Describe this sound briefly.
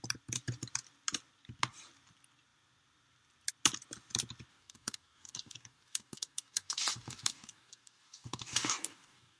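Typing on a computer keyboard in quick bursts of keystrokes, with short pauses between them, as a line of code is entered.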